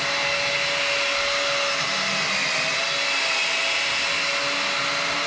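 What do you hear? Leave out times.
Electric paddle mixer running steadily, stirring a bucket of gypsum finishing compound.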